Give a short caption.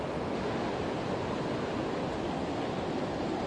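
Mountain stream rushing over rocks in riffles and small rapids, a steady rush of water.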